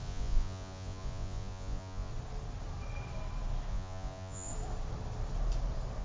Frohnhausen, Essen, Deutschland - backyard ambience
Essen, backyard evening ambience
(Sony PCM D50, DPA4060)
Essen, Germany, 12 October 2014